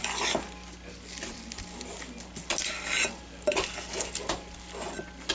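A metal spoon stirring thick, sticky homemade slime (glue and shaving cream) in a glass bowl. Short scrapes and knocks of the spoon come at uneven intervals.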